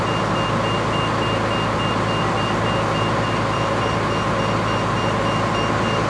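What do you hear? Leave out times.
Keestrack B4 mobile jaw crusher being started for a jaw reset: a run of quick high warning beeps as the key is turned.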